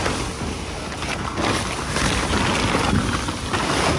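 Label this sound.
car cover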